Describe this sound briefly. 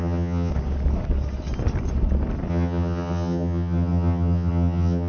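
Wind buffeting the microphone of an onboard camera on a racing bicycle at speed: a steady, heavy low rumble with road and tyre noise and a few faint clicks.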